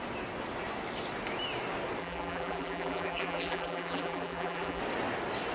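Steady rushing and splashing of water in a sea otter pool, with faint short high chirps now and then.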